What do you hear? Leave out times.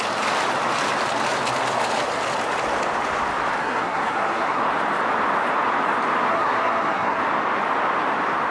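Steady city street traffic: vehicles running past on a busy road.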